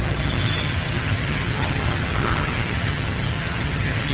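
Steady outdoor trackside background: a low rumble under an even hiss, with a few faint, short high chirps.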